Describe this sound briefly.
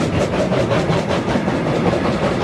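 Steam locomotive passing close by, its exhaust beating in a rapid, even rhythm with hissing steam.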